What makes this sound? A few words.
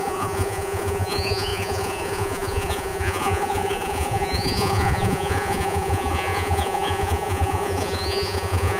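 bird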